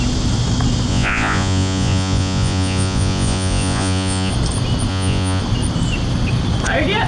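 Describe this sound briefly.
Steady drone of insects.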